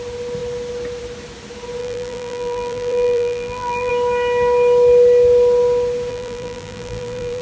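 Distant American Signal T-128 outdoor warning siren sounding a steady tone for a tornado warning test. The tone is faint, swells louder about three to six seconds in as the siren's rotating head turns toward the listener, then fades again.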